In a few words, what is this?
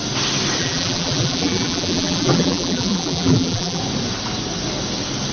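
train air hiss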